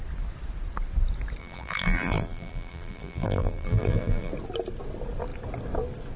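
Seawater sloshing and rumbling around a camera held at the surface, with a sharp splash about one and a half seconds in as it dips under, then muffled underwater sounds with another knock a second and a half later.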